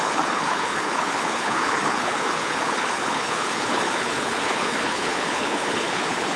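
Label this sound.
hiss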